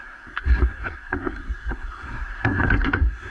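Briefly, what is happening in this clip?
Pickup ice hockey heard from a camera on the goalie's mask: skates scraping the ice and sharp clacks of sticks and puck over a steady hum, with low thumps as the mask moves.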